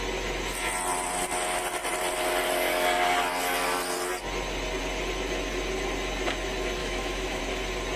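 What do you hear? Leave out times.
Small bench jointer's electric motor and cutter head running steadily.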